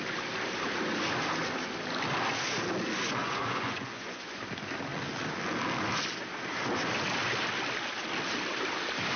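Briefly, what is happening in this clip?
Steel ship's bow pushing through broken sea ice: a loud, continuous rushing and grinding of ice floes and water against the hull, with scattered sharp cracks.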